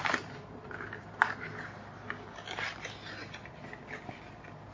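Clear cellophane toy packet crinkling and rustling as it is opened and the card-backed toy is pulled out, with faint scattered clicks and crackles from the handling.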